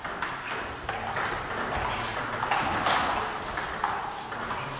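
Table tennis rally: the ball clicks quickly and irregularly off the bats and the table.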